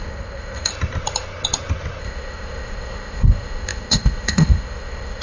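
Computer mouse button clicks: about ten sharp clicks spaced unevenly, some in quick pairs, with a duller knock about three and a half seconds in.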